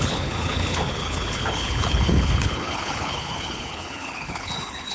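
Tractor engine running with a dense low rumble that eases off about halfway through. A thin high whine slowly falls in pitch near the end.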